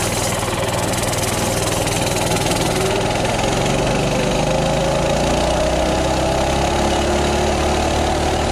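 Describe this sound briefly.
Coleman CT200U minibike's 196cc single-cylinder four-stroke engine, with its stock exhaust, running under throttle as the bike pulls away and gathers speed.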